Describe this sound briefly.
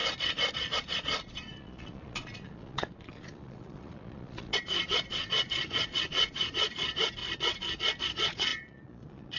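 Hand saw cutting through dry, dead branches on a log, in several bouts of quick back-and-forth strokes with short pauses between cuts. A couple of sharp knocks of wood fall in the pauses.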